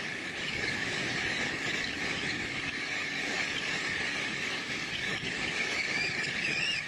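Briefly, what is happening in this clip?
Motorcycle riding along a rough road: steady wind and road noise over the engine.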